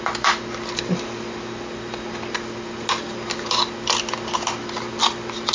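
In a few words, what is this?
plastic housing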